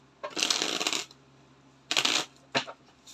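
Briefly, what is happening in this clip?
A deck of tarot cards being shuffled by hand.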